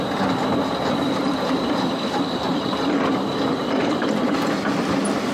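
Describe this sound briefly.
Narrow-gauge electric tram running past close by, its wheels clicking and clattering over the rails.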